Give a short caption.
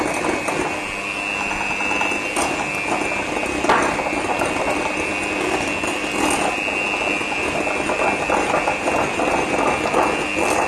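Oster electric hand mixer running steadily, its beaters shredding cooked chicken in a bowl.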